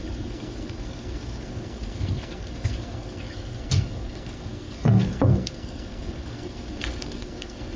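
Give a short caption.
Wet squelching and sticky clicks as gloved hands pull the innards and liver out of a large anglerfish in a stainless-steel sink.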